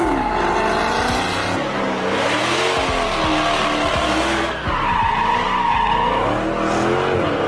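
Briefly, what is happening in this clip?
Supercharged V8 of a Dodge Charger Hellcat revving up and down hard as the car drifts, with its rear tires squealing through the slides. Engine and tire pitch keep rising and falling as the car swings through the turns.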